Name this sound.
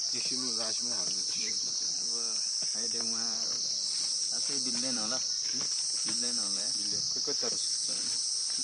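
insects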